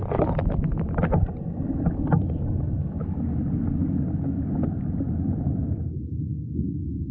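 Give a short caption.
City sound played through a loudspeaker sunk in a river and picked up underwater by a hydrophone. It comes through as a muffled low rumble.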